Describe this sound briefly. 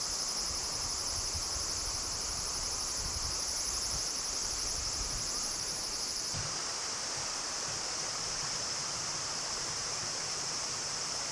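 Autumn crickets and other insects chirring in a steady high chorus over the rushing of a river. The chorus and the water change abruptly in pitch and loudness several times.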